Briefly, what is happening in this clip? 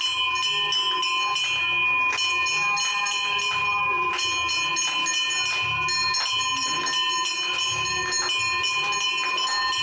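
Aarti bells ringing without a break over a fast, steady rhythmic beat while lamps are waved before the Ganesha idol.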